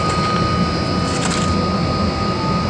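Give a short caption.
A steady mechanical drone with a constant high whine in it, and now and then faint crackles and rustles from cardboard glue traps being handled.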